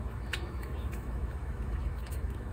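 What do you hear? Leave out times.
A cat eating canned food from a saucer: scattered small clicks and smacks of chewing and licking over a low steady rumble.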